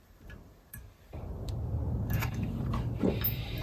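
Steel vacuum brake booster housing being worked by hand in a bench vise: two light clicks, then from about a second in a steady rough scraping of metal parts being handled, with one sharp metallic click about three seconds in.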